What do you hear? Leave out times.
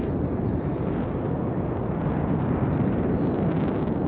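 F-16 Fighting Falcon jet roar just after a low pass.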